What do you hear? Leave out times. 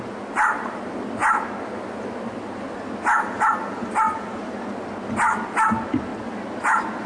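Small dog, a Yorkshire terrier, yapping over and over.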